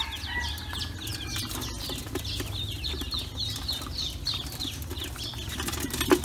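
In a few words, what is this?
duckling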